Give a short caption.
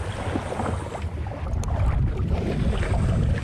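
Water slapping against a small fishing boat, with wind on the microphone and a few sharp clicks or knocks.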